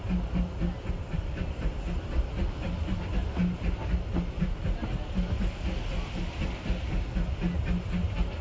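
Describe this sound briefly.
Steam locomotive E.P. Ripley of the Disneyland Railroad running under way, its rhythmic steam exhaust chuffing steadily along with the passenger cars' wheels rolling and clicking over the rails, heard from a car behind the engine.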